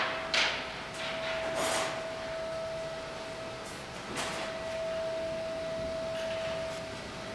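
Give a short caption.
Irregular knocks and bangs in a workshop, a dozen or so at uneven intervals, like hammering, over a steady high-pitched hum.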